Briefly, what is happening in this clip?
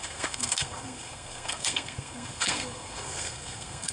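Kitchen scissors snipping the shells and feelers of fresh whole prawns.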